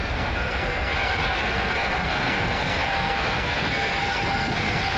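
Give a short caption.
Boeing 737-900 jet airliner's CFM56 turbofan engines running at high power on departure: a loud, steady roar with a heavy low rumble. In the later part faint whining tones fall in pitch as the aircraft passes.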